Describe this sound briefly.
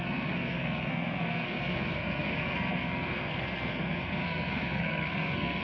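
Sonalika DI 745 tractor's diesel engine running steadily under load as it hauls a heavily loaded trailer of soil.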